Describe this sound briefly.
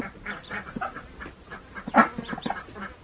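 A Golden 300 mother duck calling over and over in short, harsh quacks while defending her newly hatched ducklings, with the ducklings peeping around her.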